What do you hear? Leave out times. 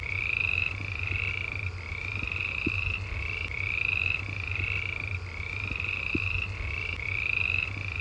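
Frogs and crickets calling at night: one call repeated steadily, each rising slightly in pitch, over a low steady rumble.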